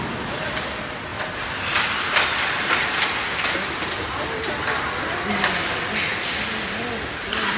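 Ice hockey game ambience in a rink: sharp clacks of sticks on the puck and ice, skates scraping, and children's and onlookers' voices calling out, rising to a loud shout near the end.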